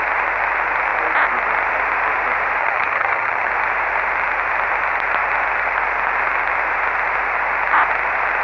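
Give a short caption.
CB radio receiver on the 11-metre band (27.555 MHz) hissing with open-channel static, a steady band-limited noise with scattered faint clicks.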